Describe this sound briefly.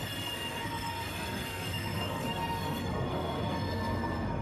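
Wheeling & Lake Erie freight train rolling with a steady rumble and a continuous high-pitched squeal of its wheels against the rail.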